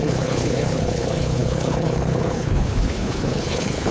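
King Geyser erupting: a steady rush of steam and splashing water. A steady low hum runs underneath and cuts off about two-thirds of the way through, followed by a few low bumps.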